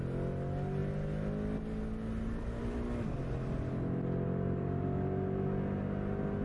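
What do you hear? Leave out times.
Scion FR-S flat-four engine through unequal-length headers and an Invidia N2 cat-back exhaust, heard from inside the cabin with the windows down.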